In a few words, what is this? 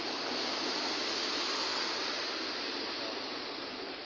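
train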